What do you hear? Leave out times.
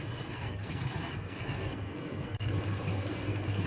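Wood lathe running with a steady low hum while a hand-held turning tool cuts a spinning wooden vase blank, making a rough shaving hiss. The hiss breaks off briefly several times as the tool is lifted from the wood.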